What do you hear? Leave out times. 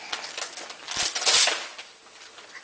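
Crinkling and rustling of gift wrapping as a toddler's hands open a present.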